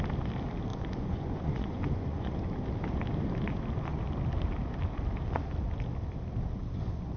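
Wind rushing over a GoPro's microphone on a moving bicycle, a steady low rumble, with scattered small clicks and rattles from the tyres and bike on a dirt trail.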